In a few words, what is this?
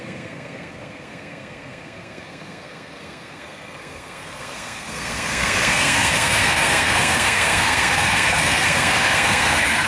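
train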